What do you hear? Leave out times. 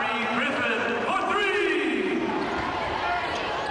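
Live basketball game sound on a hardwood court: the ball dribbling and bouncing, sneakers squeaking in short high squeals, and voices of players and the crowd echoing in the arena.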